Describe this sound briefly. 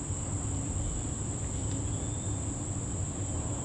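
Insects calling in the woods: a steady, high-pitched continuous trill.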